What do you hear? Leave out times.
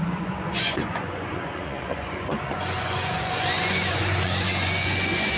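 Cordless drill driving screws to fasten a headrest bracket to a van seat back. It runs in short bursts.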